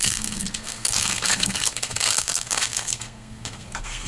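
Trading card pack wrapper being torn open and crinkled, a dense rustling for about three seconds before it dies down.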